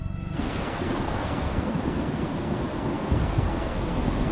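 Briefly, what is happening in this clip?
Ocean surf.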